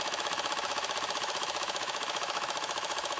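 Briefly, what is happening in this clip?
Philips MP1002CA paraffin-heated Stirling engine generating set running with a fast, even mechanical beat.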